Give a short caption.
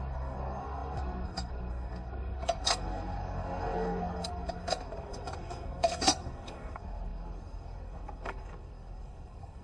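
Metal pipe being worked loose and pulled from the engine bay, with several sharp metallic clinks and knocks.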